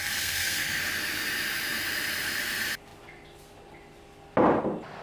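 A steady hiss for about three seconds that stops abruptly, then one loud knock about a second and a half later.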